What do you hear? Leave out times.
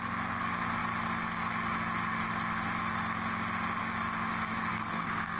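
Snowmobile engine running at a steady speed while riding.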